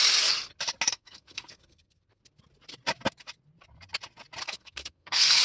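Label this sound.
angle grinder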